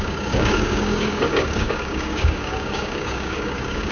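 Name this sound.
backhoe loader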